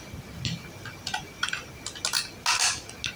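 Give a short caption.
Plastic Lego bricks clicking and snapping together as a small car is put together by hand: a string of irregular sharp clicks.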